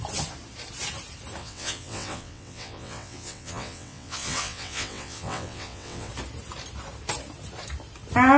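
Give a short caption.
Hands mixing flour and coconut oil in a steel bowl: faint, irregular scratchy rubbing and rustling.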